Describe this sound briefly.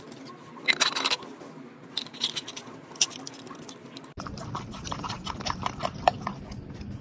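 Hard plastic parts of a pet water bottle handled and clicked, with scattered clicks and rattles.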